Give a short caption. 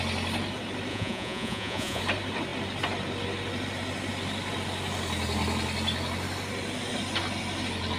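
Manitou backhoe loader's diesel engine running steadily as the backhoe digs, rising a few times under hydraulic load, with a few sharp clanks of the bucket against rock and soil.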